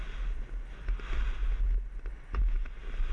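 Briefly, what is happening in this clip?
Wind buffeting a helmet-mounted camera's microphone as a mountain bike rides fast down a dirt trail, a heavy gusting rumble that rises and falls. A few sharp knocks come through now and then.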